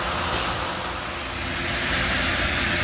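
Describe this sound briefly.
A metal spoon stirring coffee in a ceramic mug, clinking against the sides in many quick, irregular taps over a steady low hum.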